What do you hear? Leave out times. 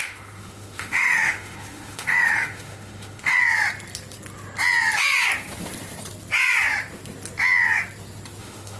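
A flock of house crows cawing over and over: about two dozen short caws at irregular intervals, sometimes two or three in quick succession.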